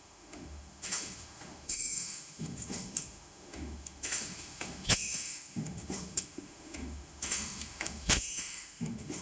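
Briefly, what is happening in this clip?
Automatic rotary-table ultrasonic plastic welding machine cycling on ABS caps.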